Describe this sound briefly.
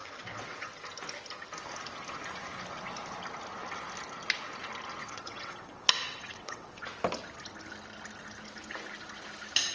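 Old automatic transmission fluid from a Kia Sportage's transmission pan draining in a thin stream from the open plug hole into a catch pan, a steady trickling and dripping.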